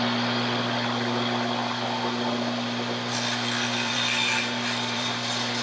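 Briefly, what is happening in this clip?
Table saw running with a steady motor hum.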